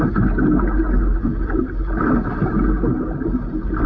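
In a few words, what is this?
boat hull waves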